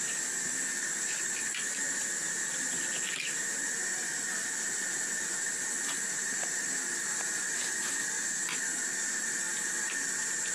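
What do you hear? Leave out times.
Steady hiss of a kitchen tap running into a stainless steel sink, with scattered sharp clicks of a flathead screwdriver and oyster shells knocking together.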